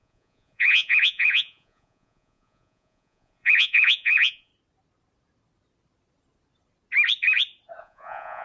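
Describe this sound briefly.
Sooty-headed bulbul (kutilang) calling.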